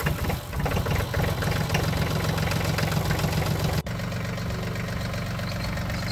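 Branson compact tractor's diesel engine running just after a cold start, left to idle and warm up. It runs a little unevenly at first and is steadier after an abrupt change about four seconds in.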